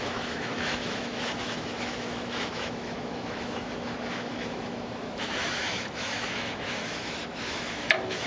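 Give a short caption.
Paper towel held in metal tongs rubbing oil across the hot rolled-steel top of a Halo 4B griddle to season it. Longer wiping strokes come first.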